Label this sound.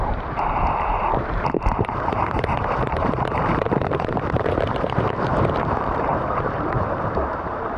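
water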